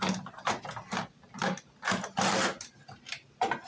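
Plastic extension socket box being taken apart by hand: a string of irregular clicks and knocks as its plastic housing and parts come apart and are set down.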